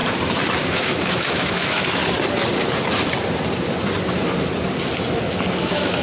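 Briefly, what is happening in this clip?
Forest-floor ambience.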